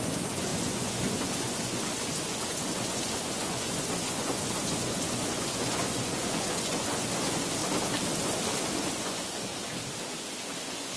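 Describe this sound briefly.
Steady rain falling during a thunderstorm.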